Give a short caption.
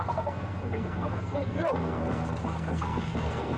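People's voices calling out and talking indistinctly, over a steady low hum.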